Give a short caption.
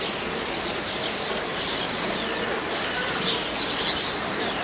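Birds chirping in short, repeated calls over a steady background hum of outdoor ambience.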